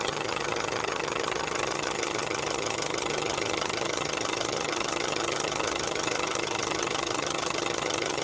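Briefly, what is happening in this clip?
Ford Transit 2.5 diesel engine idling steadily.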